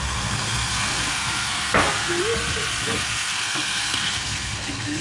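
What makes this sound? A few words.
frying pancake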